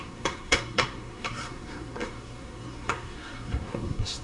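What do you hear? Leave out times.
Chef's knife scraping and tapping on a wooden cutting board as minced garlic is gathered up and moved into a small metal bowl.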